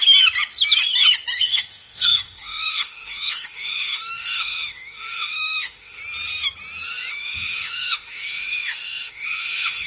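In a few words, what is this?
goshawk chick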